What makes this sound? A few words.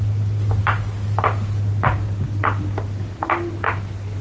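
pop-it toy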